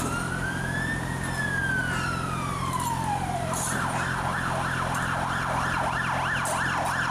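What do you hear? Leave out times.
Fire engine siren approaching.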